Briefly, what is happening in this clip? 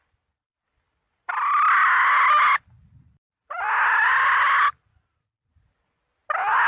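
Junglefowl hen giving the "ngekek" mating-solicitation cackle, the call used to lure wild junglefowl.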